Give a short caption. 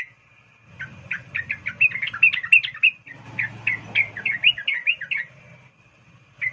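Yellow-vented bulbul calling: bright, bubbly chirps in short phrases.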